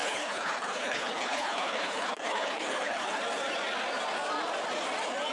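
Crowd chatter: many people talking at once, a steady, loud hubbub of overlapping voices with no single speaker standing out.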